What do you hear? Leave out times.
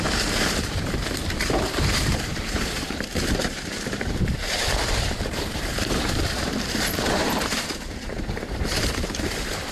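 Mountain bike riding down a rocky singletrack covered in dry leaves: the tyres crunch through the leaves and over rocks, and the bike rattles and knocks over the bumps, with wind rumbling on the microphone.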